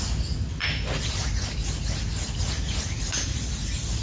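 Precision flat stone rubbed over a lathe's cross slide to knock down burrs: a soft, scratchy rubbing, with two sharp clicks, about a second in and again about three seconds in.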